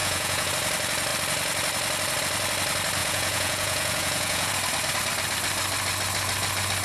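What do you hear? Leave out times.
Small single-cylinder model steam engine running on compressed air, its exhaust hissing with a quick, even rhythmic beat as the air blows the water out of it. It stands on two pads of Scotch-Brite, which keeps it quieter.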